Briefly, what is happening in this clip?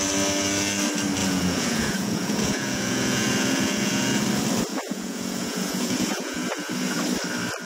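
Motor scooter engine running on the move.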